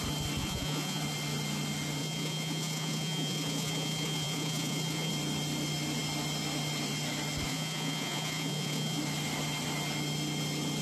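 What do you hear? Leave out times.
Knifemaker's belt grinder running steadily, with a knife's wooden handle pressed against the sanding belt to shape it.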